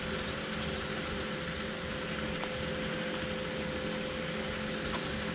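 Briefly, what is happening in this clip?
Steady background hum and hiss with a few constant low tones, unchanging throughout; no speech.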